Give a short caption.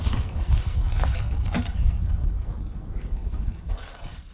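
Small boat moving through floodwater.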